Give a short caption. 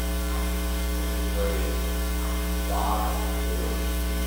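Steady electrical mains hum, with faint snatches of a voice here and there.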